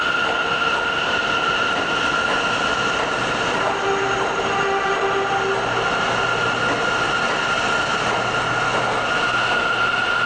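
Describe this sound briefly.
Bombardier R179 subway train pulling into a station, with a steady high whine and wheel noise as it rolls slowly along the platform.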